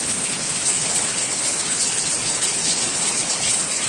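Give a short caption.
Heavy rain falling steadily on grass, gravel and concrete: an even hiss of the downpour with scattered drop ticks.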